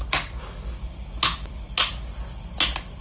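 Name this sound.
switch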